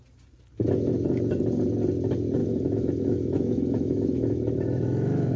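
A motor vehicle engine running loudly, cutting in abruptly about half a second in and holding steady.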